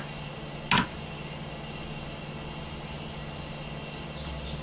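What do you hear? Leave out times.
Computer keyboard keystrokes.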